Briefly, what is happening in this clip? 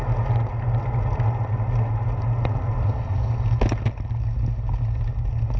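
Steady wind and road rumble picked up by a handlebar-mounted GoPro on a bicycle being ridden.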